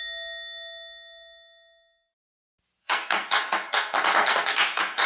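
A bell-like ding decays away over about two seconds. After a second of silence, a fast, even run of sharp percussive hits starts, about five a second.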